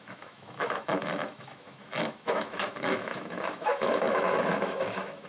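Latex modelling balloons handled and twisted by hand: scattered small clicks and rubbing of the rubber, growing into a denser stretch of rubbing about four seconds in.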